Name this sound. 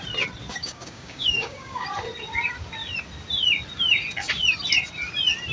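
chick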